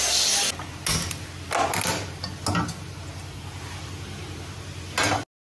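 Gas stove being lit: a few sharp clicks from the knob and ignition, then a metallic knock near the end as a steel pot is set on the burner grate.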